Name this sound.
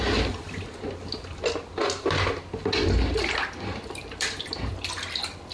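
pouring water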